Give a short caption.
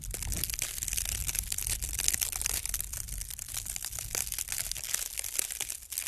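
Snowstorm ambience.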